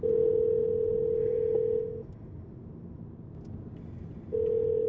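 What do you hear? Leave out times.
Telephone ringback tone as an outgoing call rings out.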